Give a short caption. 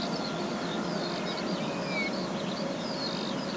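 Many small birds chirping and singing at once, short quick notes and little whistled glides, over a steady rushing background noise.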